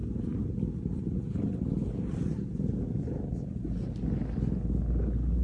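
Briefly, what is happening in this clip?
Domestic cats purring steadily while being stroked by hand: a continuous low rumble.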